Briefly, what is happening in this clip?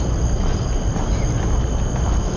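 Outdoor ambience of insects droning steadily at a high pitch over a low rumble.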